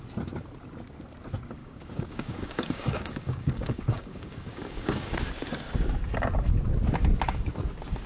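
Gear being handled aboard a small boat: irregular knocks and clatter that grow louder, with a low rumble from about five and a half seconds in.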